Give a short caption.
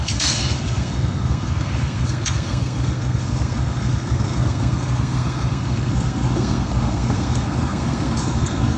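Steady low diesel rumble of idling railway locomotives in a rail yard.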